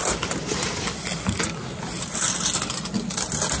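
Aluminium foil crinkling and crackling in gloved hands as it is pressed over a wig, in short irregular spells.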